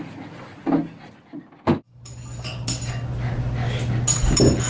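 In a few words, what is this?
spoon and bowl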